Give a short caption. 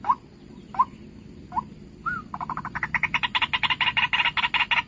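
White-breasted waterhen calling.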